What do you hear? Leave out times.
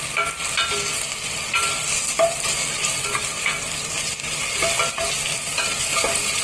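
Onion wedges sautéing in hot oil in a stainless steel pot, with a steady sizzling hiss. A spatula stirs them, scraping and knocking against the metal pot with irregular clicks, some with a brief ring.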